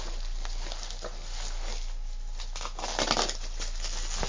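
Packaging being handled and crinkled, with irregular crackles and light knocks and no steady rhythm.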